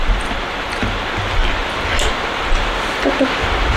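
Eating with the hands: fingers mixing and squishing chicken biryani rice on plates, with a few soft clicks and mouth smacks over a steady hiss.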